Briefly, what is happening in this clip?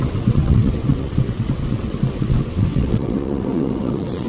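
Egg-and-sauce mixture sizzling on a hot iron griddle while a metal masher presses and scrapes through it, over a steady low rumble.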